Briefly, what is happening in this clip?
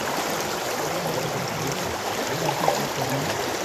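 River water flowing and trickling steadily around people standing waist-deep in it.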